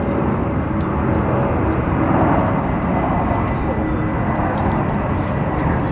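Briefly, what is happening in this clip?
An aircraft flying over.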